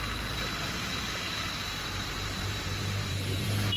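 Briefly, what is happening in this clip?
Diesel engine of a loaded DFAC dump truck running steadily as it moves slowly over soft, muddy ground.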